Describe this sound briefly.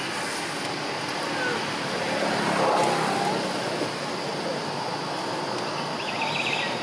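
Outdoor ambience: a steady high hum under a noisy background.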